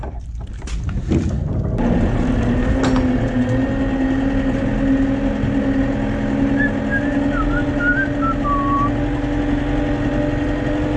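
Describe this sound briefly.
Tractor diesel engine running at a steady speed.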